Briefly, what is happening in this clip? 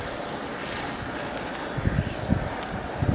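Wind buffeting the camera microphone in irregular low rumbling gusts over a steady hiss.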